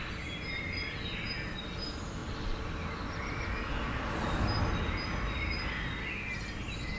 Soundscapes > Urban
250601 05h45 Albi SM57 25cm 90o
Trying to see how the SM57 could be used as field-recording microphones. Spoilers I need to bump the gain up a lot, I way prefer my Rode NT5 (more compact, lighter, better signal, more clarity) Recorded with two SM57 25cm appart and 90° angle seperation. using a Tascam FR-AV2. Recorded indoors, in my bedroom.
2025, 25cm, 90degree, A2WS-Windcover, birds, FR-AV2, Indoor, June, morning, road, Shure, Sm57, Tascam